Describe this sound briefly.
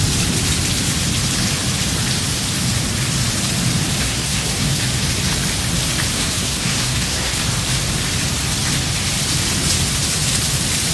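Heavy rain falling steadily, a dense hiss of drops on roofs, leaves and the street, with a steady low rumble underneath.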